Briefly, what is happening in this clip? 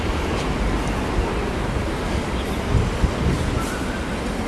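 Steady outdoor urban background noise, a low traffic-like rumble.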